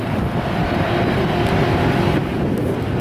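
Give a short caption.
Wind buffeting the microphone.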